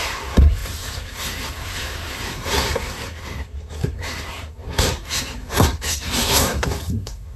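Cardboard packaging being handled: the boxes slide and rub against each other, with a sharp knock about half a second in and another about five and a half seconds in.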